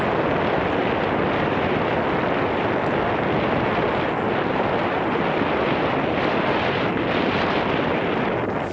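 Steady rushing wind noise on a helmet-mounted camera's microphone as a bike rolls down a gravel track, mixed with tyre noise on the gravel.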